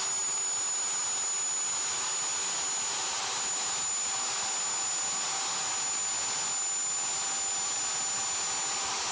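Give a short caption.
Corded electric drill boring a 3/4-inch hole through the bottom of a thin plastic pail.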